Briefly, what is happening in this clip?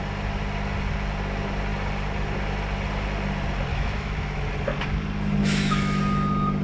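Yanmar SV15 mini excavator's diesel engine running steadily while the boom and arm swing, with a few clunks.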